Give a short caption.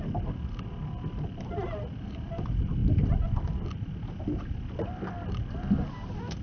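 Wind rumbling on the microphone while a small sea bass is reeled in on a spinning rod, with a few short pitched squeaks.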